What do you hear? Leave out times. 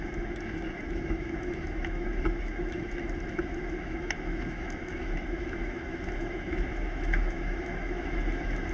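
Bicycle rolling along a paved road: steady rush of wind buffeting the camera's microphone over the hum of the tyres.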